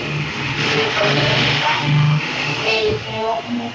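A motor vehicle passing, its noise swelling to its loudest about two seconds in and then fading.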